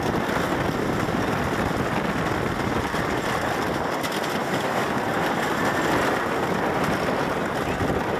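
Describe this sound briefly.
Timber Wolf wooden roller coaster train running at speed along its wooden track, heard from the front seat: a loud, steady rumble and rattle of the wheels on the track, mixed with wind rushing over the microphone.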